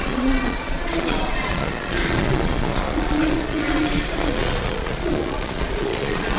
沙鹿火車站, Shalu District, Taichung - to the station exit
walking in the Station, From the platform to the station exit, Footsteps
Taichung City, Taiwan, 27 February 2017